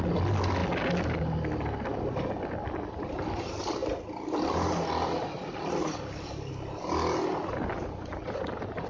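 Bajaj Pulsar's single-cylinder engine running while riding, its note rising and falling in several surges, with wind rushing over the tank-mounted microphone.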